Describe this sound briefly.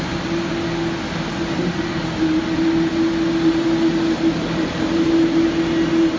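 Jet airliner engines idling during taxi.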